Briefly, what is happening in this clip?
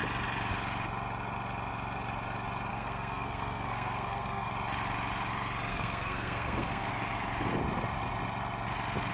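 An engine running steadily at a constant speed, an even drone with no change in pitch.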